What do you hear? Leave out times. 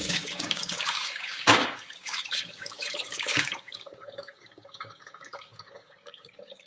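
Water gushing out of a water balloon just pierced with a knife and splashing onto the counter.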